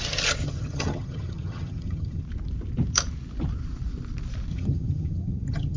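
Spinning reel on a sea-fishing rod: a short hiss of line running off the spool right after a cast, then a single sharp click about three seconds in, with a few faint ticks near the end. Underneath is a steady low rumble of wind and water on the microphone.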